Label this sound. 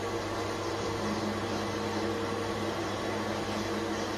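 lathe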